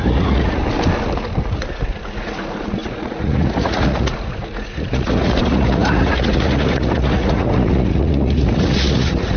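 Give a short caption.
Riding sounds of a Specialized Turbo Levo SL electric mountain bike descending a rough dirt trail: wind rushing over the microphone, tyres rolling over dirt and leaves, and frequent clicks and knocks as the bike rattles over bumps.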